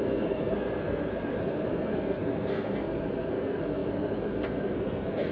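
Steady running noise inside a Manila MRT light-rail train car in motion.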